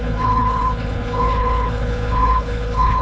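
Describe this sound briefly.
Bobcat T66 compact track loader's backup alarm beeping in a steady, evenly spaced rhythm over its diesel engine running as it handles the sign.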